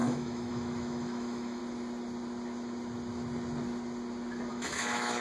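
Microwave oven transformer humming steadily while powering a Jacob's Ladder, with the high-voltage arc between the wires crackling and buzzing loudly at the start and again for about a second near the end.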